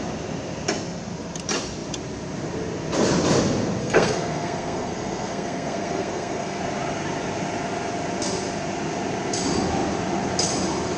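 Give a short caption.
Factory floor machinery noise: a steady mechanical rumble broken by scattered sharp clicks and clanks.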